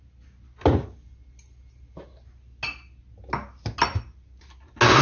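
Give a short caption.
A few light knocks and clinks on a blender jar as a cup of wheat flour is tipped in.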